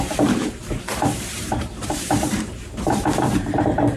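Wet squelching and scraping of stringy pumpkin innards being pulled loose from the opened pumpkin. The sound is a string of short, irregular clicks and squishes.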